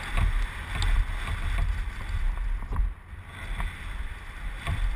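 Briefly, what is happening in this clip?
Mountain bike descending a dry dirt trail at speed.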